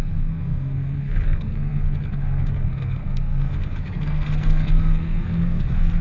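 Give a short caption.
2006 Pontiac Solstice's 2.4-litre four-cylinder engine revving hard and easing off again and again through an autocross run, its pitch rising and falling with each burst of throttle, heard from the open cockpit with the top down.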